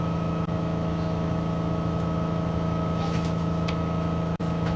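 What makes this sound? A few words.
room tone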